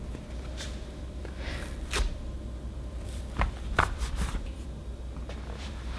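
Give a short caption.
Plastic bench scraper cutting and shaping bread dough on a stone countertop: scattered sharp taps and short scrapes as the blade meets the counter, with soft handling of the dough, over a low steady hum.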